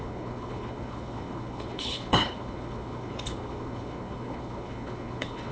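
Metal tongs and a carving knife clinking against china plates while carving a roast chicken: a sharp clink about two seconds in, then a couple of faint taps, over a faint steady hum.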